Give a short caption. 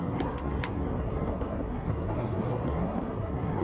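Strong wind buffeting the microphone on the deck of a sailing trimaran under way, mixed with the rush of water along the hulls. A few brief clicks are scattered through it.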